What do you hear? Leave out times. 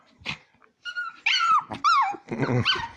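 Dog vocalizing in play: a string of short, high whines and yips that slide down in pitch.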